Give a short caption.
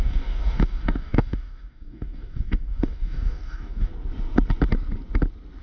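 Wind rumbling on a ski-mounted or body-worn camera's microphone while skiing down a groomed run, over the scrape of skis on packed snow.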